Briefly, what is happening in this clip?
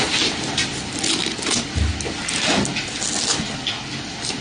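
Gold aluminium foil wrapper on a large chocolate Easter egg being picked at and peeled by fingers, with irregular crinkling and tearing crackles.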